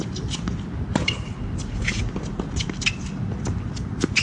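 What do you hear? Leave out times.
A tennis rally on a hard court. Sharp pops of the racket hitting the ball and the ball bouncing come at irregular intervals, with brief high shoe squeaks and footsteps in between, over a steady low rumble.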